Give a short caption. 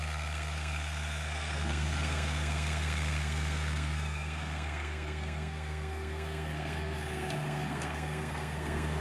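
Doosan DX55A mini excavator's diesel engine running steadily as the boom and bucket are worked, growing louder and quieter by turns.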